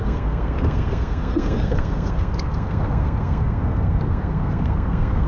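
Steady low rumbling noise of wind on the microphone and water moving around a small boat, with a few faint clicks.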